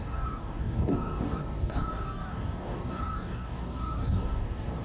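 A vehicle's reversing alarm beeping at one steady pitch about once a second, over a low outdoor rumble.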